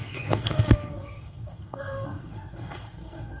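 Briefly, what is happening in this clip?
Chickens clucking and calling.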